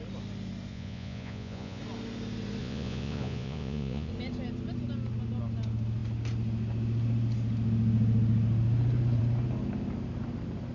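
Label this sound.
car engine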